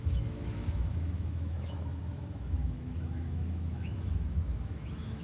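Outdoor ambience of insects with a few short bird calls, over a low rumble.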